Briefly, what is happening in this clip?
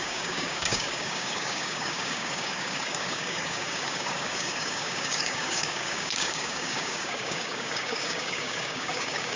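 Steady trickling water of a small stream, with three brief knocks.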